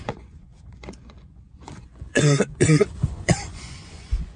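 A man coughing from a hit of smoke: two coughs in quick succession about two and a half seconds in, then a smaller one a moment later.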